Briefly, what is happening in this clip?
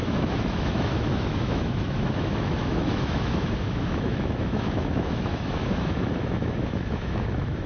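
Steady rush of wind on the microphone over a moving car's tyre and engine noise.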